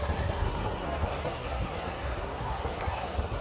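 Wind buffeting the phone's microphone outdoors, a steady low rumble without a clear pitch.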